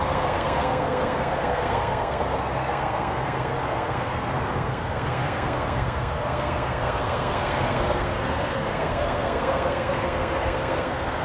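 Steady, unchanging low mechanical rumble with an engine-like hum, loud throughout.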